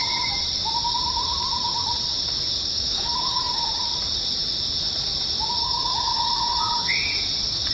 華龍巷, 南投縣魚池鄉, Taiwan - Insects sounds
Insects called, Birds call, Cicadas cries, Facing the woods
Zoom H2n MS+XY
Puli Township, 華龍巷164號, 19 September